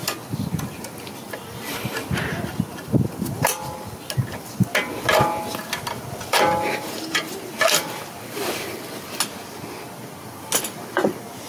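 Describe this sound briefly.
Irregular sharp metal clicks and clinks, some ringing briefly, as a metal hand tool works against a front brake caliper during brake pad removal.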